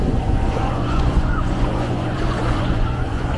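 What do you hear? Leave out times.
Wind buffeting the microphone over Baltic Sea waves washing onto the beach.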